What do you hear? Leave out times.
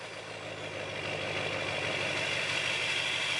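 Duramax turbo-diesel V8 running through a 5-inch MBRP exhaust.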